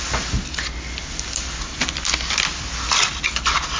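A few faint, scattered light taps and clicks of hands handling small craft items on a work mat.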